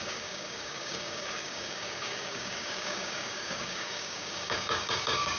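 Masala frying with a steady sizzle in an aluminium kadai while a wooden spoon stirs it. Near the end, a quick run of about six knocks as the spoon strikes the pan.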